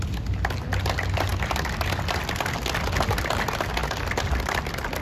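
Scattered applause from a small crowd, picking up about a second in and thinning out near the end, over a low steady rumble.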